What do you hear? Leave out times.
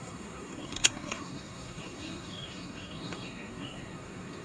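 Open-field outdoor ambience: a steady low background hiss with small birds chirping in short spells.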